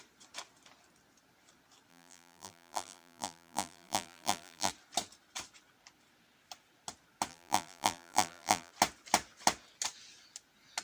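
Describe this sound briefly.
Hammer driving nails into a wooden hut frame.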